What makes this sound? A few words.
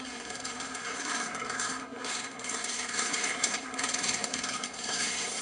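wood lathe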